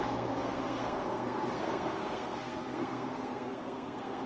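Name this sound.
outboard motor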